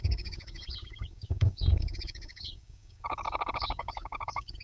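Barn owls in the nest giving rapid, buzzy chittering calls in several bouts, the longest and lowest-pitched in the second half, as an adult feeds torn prey to its chicks. Soft thumps and rustles of movement in the nest litter come in between.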